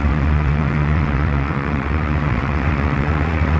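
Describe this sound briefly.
Steady low rumble of road traffic, unbroken and even, with no single event standing out.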